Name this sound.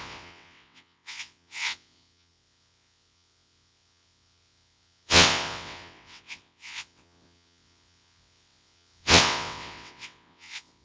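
rifle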